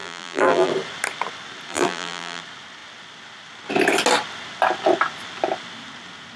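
Handling noise of a DJ controller's cable being plugged in: a scattering of short knocks and clatters, the loudest cluster about four seconds in.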